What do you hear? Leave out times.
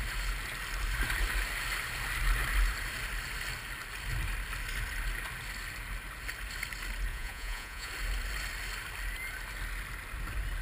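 River water rushing and splashing steadily around a small boat moving on the river, with a low rumble underneath.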